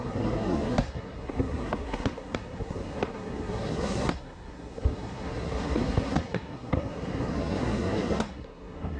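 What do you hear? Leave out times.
Aerial firework shells bursting in quick succession.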